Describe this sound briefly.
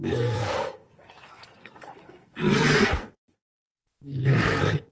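Walrus bellowing.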